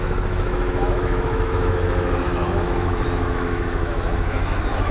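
Helicopter hovering, its rotor beating in a fast, steady chop with a steady engine whine, loud throughout, over the murmur of a crowd.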